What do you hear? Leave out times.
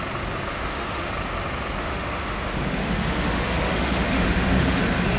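Road traffic: car and truck engines running and passing on a busy street.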